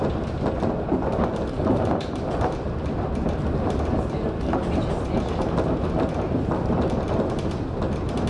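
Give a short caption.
A Shonan Monorail 5000-series suspended monorail running at speed, heard from inside the cab. A loud, steady running rumble from its rubber tyres in the box-girder track, with scattered small rattles and clicks.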